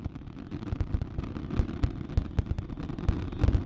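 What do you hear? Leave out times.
Fireworks finale: a continuous barrage of shells bursting in rapid succession.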